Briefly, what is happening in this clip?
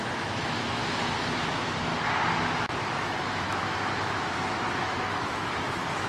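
Steady rush of city traffic noise that holds an even level throughout.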